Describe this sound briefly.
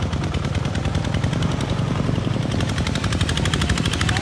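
The small single-cylinder diesel engine of a Cambodian two-wheel tractor ('iron buffalo') running steadily as it pulls a loaded trailer, with a fast, even firing beat, and people talking over it.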